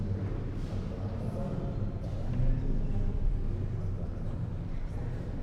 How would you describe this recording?
inside sonic ambiance, red written words ”silencio!” define visitors view